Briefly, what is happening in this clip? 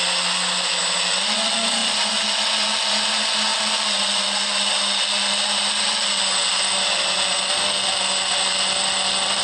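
FPV quadcopter's brushless motors and propellers whining, the pitch rising and falling with the throttle, as heard by the quad's own onboard camera.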